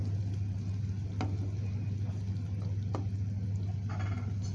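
A spatula stirring fish pieces through curry in a clay pot, with two light ticks of the spatula against the pot, about a second and a half and three seconds in, over a steady low hum.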